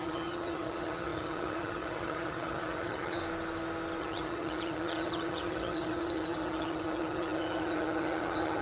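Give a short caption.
Outdoor rural ambience: short bird chirps and a few buzzy trills over a steady hum.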